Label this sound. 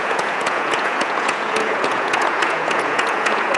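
applause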